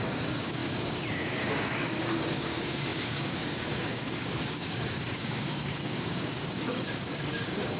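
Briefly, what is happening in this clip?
Steady high-pitched drone of insects.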